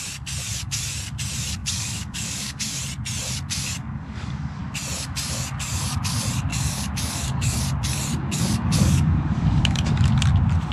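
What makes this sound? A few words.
spray gun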